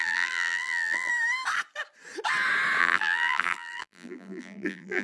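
A cat yowling while its paw is held: two long, high-pitched, wavering cries. After a cut about four seconds in, a quieter, lower sound with short rising and falling notes takes over.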